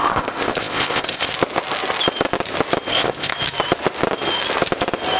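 A fireworks barrage going off: a dense, rapid run of pops and bangs, with short high whistling tones about twice a second.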